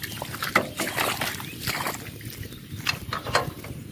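Irregular metallic clicks and rattles from the hand crank of a power tiller's diesel engine being worked to start it, over a faint low rumble.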